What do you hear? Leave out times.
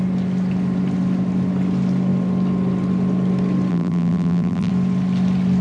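Motorboat engine running at speed as the boat circles on the lake.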